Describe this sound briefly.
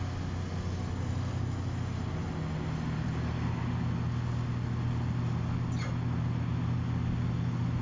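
Hitachi ZX690LCH-6 demolition excavator's diesel engine running steadily under working load.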